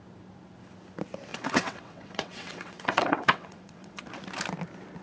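Paper rustling and crinkling as a picture-book page is turned and the book is handled, with a few sharp clicks in among the rustles, from about half a second in until near the end.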